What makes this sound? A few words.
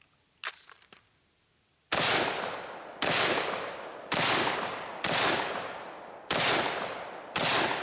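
rifle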